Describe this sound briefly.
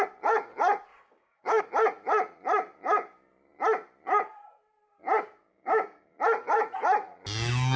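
A Boston Terrier barking in quick runs of short barks, with brief pauses between the runs.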